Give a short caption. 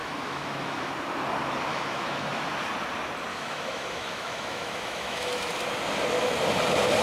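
Electric commuter trains passing close by. A Tokyu 8500 series train approaches and runs past with a steady whine over its wheel noise.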